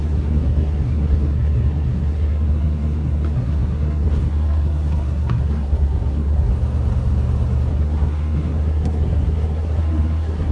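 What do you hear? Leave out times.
1955 Cadillac's 331 cubic-inch V8 running on the move at a steady cruise, heard from inside the car as a loud, even, low drone.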